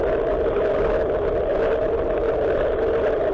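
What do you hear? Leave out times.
Wind and riding noise rushing over a bicycle-mounted action camera's microphone, a loud, steady rumble that never lets up.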